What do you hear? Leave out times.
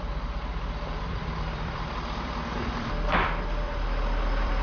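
Ford 6.7-litre Power Stroke V8 turbo-diesel running at low speed, a steady low diesel hum that shifts a little at each of a few cuts.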